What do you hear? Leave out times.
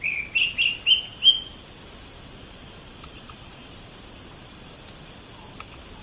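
A bird gives six short, rising chirps in quick succession, loud and close, each a little higher than the last. Under them a steady, high-pitched insect drone runs on throughout.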